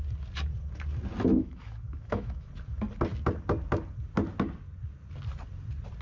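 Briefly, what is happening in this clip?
Hammer tapping on a composite plastic mould panel to loosen it from a cast concrete planter during demoulding.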